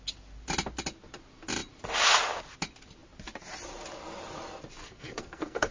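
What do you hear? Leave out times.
Fabric rustling and dragging as a sewn garment of black knit and sheer scarf fabric is handled and taken off the sewing machine, with scattered small clicks and knocks.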